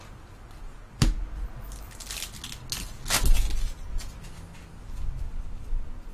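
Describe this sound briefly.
Trading cards and a foil pack wrapper being handled: rustling and crinkling.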